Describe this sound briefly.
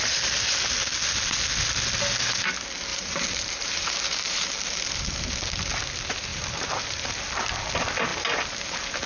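Batter pancakes of spring greens (toon shoots, stonecrop, water dropwort) sizzling as they fry in oil.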